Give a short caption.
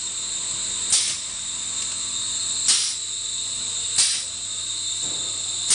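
Errepi Vittoria 1600 automatic label-roll machine running with a steady hum and a high whine.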